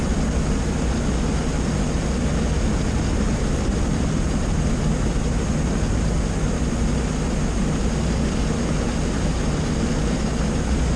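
Rain falling steadily on a stationary car's windshield and roof, heard from inside the cabin as an even hiss over a low steady hum.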